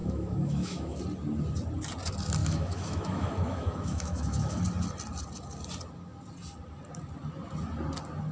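Soft scrapes and light clicks of a plastic spoon scooping seasoning from a plastic tub, quieter in the last few seconds.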